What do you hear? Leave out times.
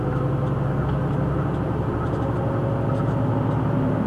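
Lorry's diesel engine running as the HGV drives along.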